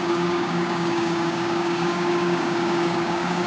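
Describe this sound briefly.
Krone BiG X 530 self-propelled forage harvester running steadily as it chops maize and blows it into a trailer, with tractor engines alongside: a steady hum and whine over a hiss.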